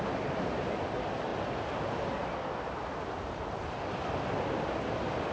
mono-atmo-mkh60-2
mono fisherman village